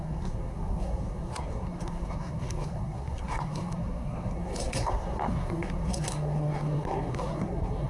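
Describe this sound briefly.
A distant engine drone at one steady pitch with several overtones, growing gradually louder.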